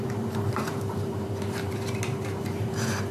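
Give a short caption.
Paper and cardstock being handled: scattered light rustles and taps as a paper panel is positioned and pressed onto a folded card base. Under it runs a steady low hum.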